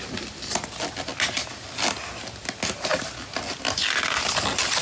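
Paper rustling and crinkling as a picture book's page is handled and turned, with a few small clicks and a longer rustle about four seconds in.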